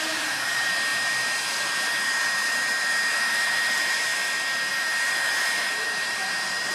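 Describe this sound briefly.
Hand-held heat gun running, its fan blowing steadily with a thin high whine.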